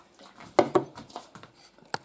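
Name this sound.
pouring water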